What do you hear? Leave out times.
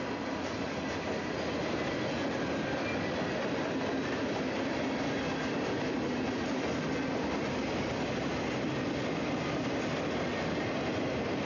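Norfolk Southern freight train's cars rolling past at close range: boxcars, a covered hopper and a lumber-loaded centerbeam flatcar. Their steel wheels run on the rails with a loud, steady rolling noise.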